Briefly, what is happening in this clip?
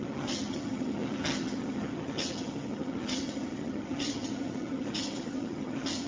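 Pneumatic spot welding machine welding a steel almirah panel.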